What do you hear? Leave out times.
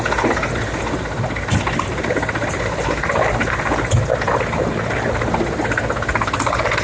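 Distant helicopter hovering with a slung load, its rotor making a rapid, even chopping sound, with a few sharp clicks along the way.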